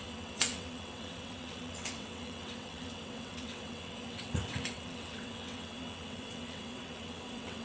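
Steady low electrical mains hum, with a sharp click about half a second in, a fainter click a little later and a soft knock past the middle: small handling noises from fitting a wire into a ceiling fan's terminal connector.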